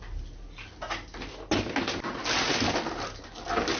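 White cardboard shipping boxes being handled: a few light knocks and taps, with a short rustle and scrape of card in the middle.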